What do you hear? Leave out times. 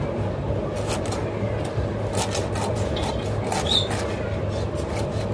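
Hilsa fish being scraped and cut against a boti's fixed curved blade.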